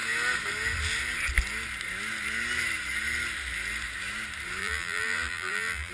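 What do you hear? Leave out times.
Arctic Cat M8 snowmobile's two-stroke engine revving up and down over and over as it works through deep powder.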